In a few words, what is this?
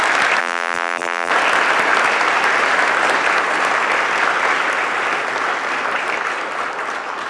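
applause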